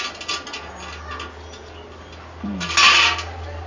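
Metal kitchen utensils and dishes clinking and knocking, several light clinks early and one loud clatter about three seconds in.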